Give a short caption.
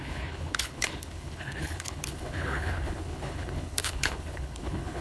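Gloved hands handling brittle slabs of roasted multani mitti (Fuller's earth clay), with scattered sharp clicks and taps as the pieces knock and crack against each other, over a steady low hum.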